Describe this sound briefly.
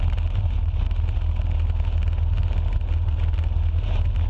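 Motorcycle cruising steadily at highway speed: a continuous low engine rumble mixed with wind rush on the handlebar-mounted camera's microphone.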